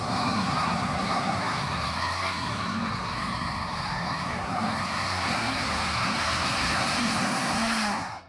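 Dodge Ram SRT-10's V10 engine held at high revs through a burnout, the rear tyres spinning and squealing against the tarmac with a loud hiss. The engine note sags and climbs again a couple of times, then drops away suddenly about a second before the end.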